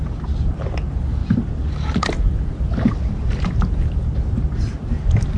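Steady low rumble of wind and water around a small moored fishing boat, with scattered light knocks and clicks.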